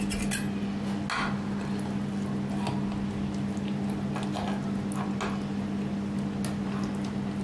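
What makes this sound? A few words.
cutlery on dish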